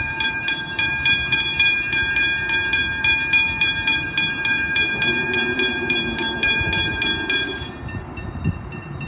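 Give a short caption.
Railway level-crossing bells (hybrid crossing bells) ringing in rapid, even strokes with a clear metallic ring.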